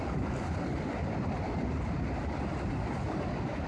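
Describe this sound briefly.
Steady rumbling noise of wind and rushing river water, with no distinct events.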